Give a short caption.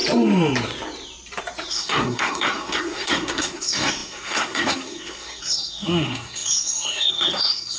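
Small birds chirping, short high falling calls repeating again and again, over scattered knocks and clatters as a wooden slatted crate is lifted and moved.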